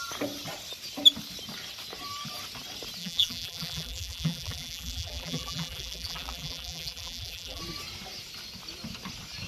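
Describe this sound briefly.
Goats bleating in a pen.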